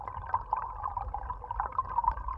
Utena, Lithuania, streamlet in a swamp
swampy place you can reach only in winter. small streamlet, hydrophone recording.
4 December 2021, 16:10